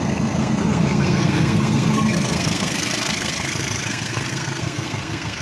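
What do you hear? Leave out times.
Passenger coaches rolling past with wheels clicking over the rail joints while a level-crossing alarm sounds two alternating tones.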